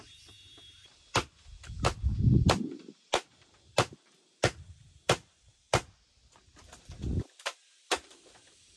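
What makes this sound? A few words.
bamboo chopping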